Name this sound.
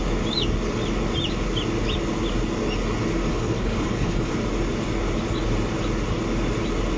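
chick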